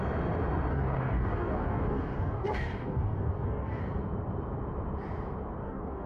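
A woman breathing heavily in short hissing breaths about every second and a half, one sharp gasp about two and a half seconds in, over a steady low rumble.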